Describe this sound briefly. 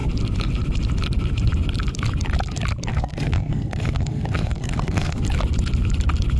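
Close-miked ASMR 'helicopter' trigger: a loud, steady rumble with rapid, irregular crackling clicks.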